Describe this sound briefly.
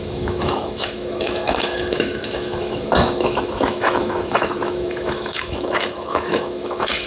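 Close-miked chewing and biting, with many short wet mouth clicks and lip smacks, from a man eating chicken and rice by hand.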